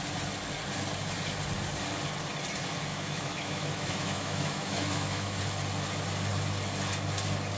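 Bo'ron feed grinder (drobilka) running steadily as dry straw is fed into its hopper and chopped: a continuous motor hum under a dense grinding rush, the low hum growing stronger about halfway through.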